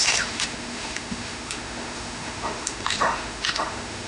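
Close-miked eating of French fries: irregular mouth clicks and short crisp crackles of chewing, loudest about a quarter second in, with another cluster around three seconds.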